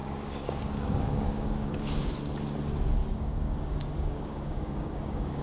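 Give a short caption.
Steady engine drone holding several low pitches.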